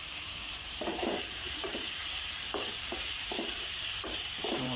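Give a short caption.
Chopped onion, ginger, garlic and green chilli sizzling in hot oil in a metal pan.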